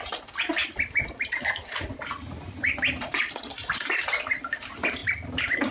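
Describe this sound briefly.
Ducklings dabbling and gulping food from a plastic cup, their bills making quick wet clicks and gargling slurps.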